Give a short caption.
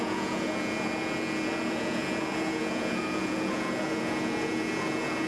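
CNC lathe turning hardened forged steel with a CBN insert: a steady machine hum under a high whine.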